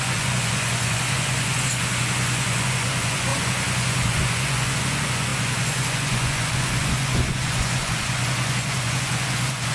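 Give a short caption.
Heavy rain falling steadily, with a steady low hum underneath.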